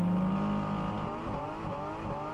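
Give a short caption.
Porsche 718 Cayman GT4 RS's naturally aspirated flat-six running hard on track. Its pitch climbs steeply through each gear and drops back at every upshift, with a few sharp throttle blips on downshifts.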